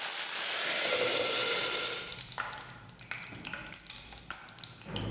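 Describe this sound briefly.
Fresh curry leaves frying in hot oil with cumin and mustard seeds.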